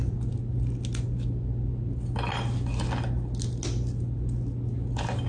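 Pieces of hard toffee-and-chocolate pretzel bark (Christmas crack) snapped apart by hand: a scattering of faint, sharp cracks and crunches, the loudest about three and a half seconds in. The crisp snap shows the toffee has set hard and the pretzel crisps have kept their crunch.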